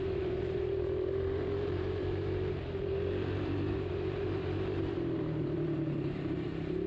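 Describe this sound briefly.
Motor vehicle engine running continuously.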